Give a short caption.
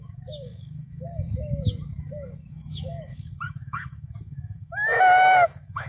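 Brown Chinese geese calling: a run of soft, short, falling calls.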